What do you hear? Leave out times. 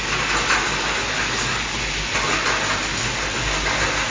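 Bottle unscrambler and conveyor of a filling line running: a steady mechanical hum with frequent light clicks and clatter of empty plastic bottles.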